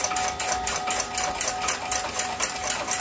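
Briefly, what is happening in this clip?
Junghans A42 chiming bracket clock ticking in a quick, even rhythm.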